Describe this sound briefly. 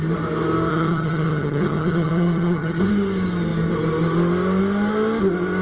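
In-car sound of a Ferrari 488 GT3's twin-turbo V8 racing engine running at moderate, fairly steady revs. Its note dips and climbs a little several times as the car is lifted and re-accelerated, never revving out, with road and tyre noise underneath.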